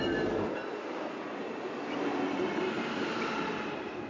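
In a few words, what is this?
freight train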